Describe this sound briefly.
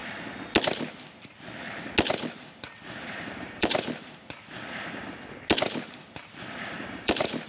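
Slow, evenly paced semi-automatic fire from a .308 (7.62×51) AR-10-type rifle.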